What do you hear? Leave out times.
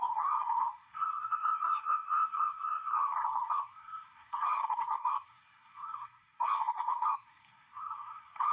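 Zebra dove (local perkutut) cooing.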